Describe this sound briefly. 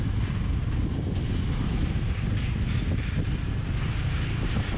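Yezdi Scrambler's single-cylinder engine running steadily on the move, with wind rushing over the microphone.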